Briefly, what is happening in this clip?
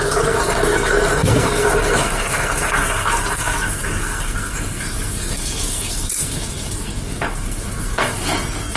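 Metal pot being handled at a sink.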